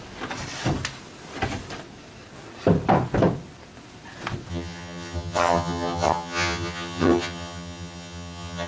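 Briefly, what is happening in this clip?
Scattered knocks and thumps from a chair being moved and people shuffling about in a small room.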